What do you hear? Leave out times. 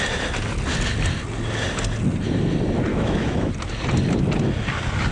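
Mountain bike descending a dry dirt trail at speed: wind rushing over the camera microphone, tyres running on loose dirt, and scattered knocks and rattles from the bike over bumps.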